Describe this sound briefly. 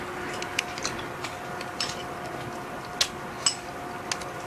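Chopsticks clicking against a ceramic bowl: about ten light, irregular clicks over a faint steady hum.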